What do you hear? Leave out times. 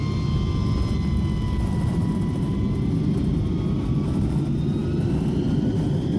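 Tu-154M's rear-mounted Soloviev D-30KU-154 turbofans heard from inside the cabin.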